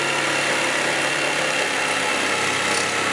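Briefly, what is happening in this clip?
GALAX PRO corded jigsaw cutting a wooden board.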